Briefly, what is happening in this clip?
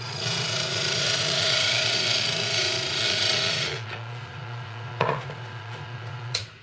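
Harbor Freight benchtop mini wood lathe running steadily while a gouge makes a cleanup cut on a spinning wooden bowl blank, the cutting hiss coming in several passes over the motor's hum.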